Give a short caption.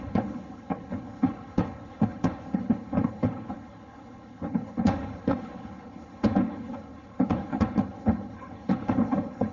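Aerial fireworks shells bursting, a continuous barrage of sharp bangs in quick succession over a low rolling rumble, with a couple of brief lulls.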